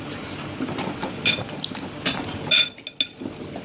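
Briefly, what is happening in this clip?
A metal fork scraping and clinking against a plate as a small child eats.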